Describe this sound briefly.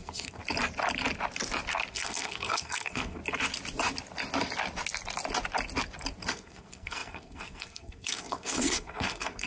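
Close-miked chewing of pizza: a steady run of crunching and wet mouth sounds.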